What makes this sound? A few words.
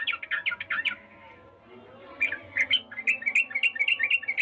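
bulbul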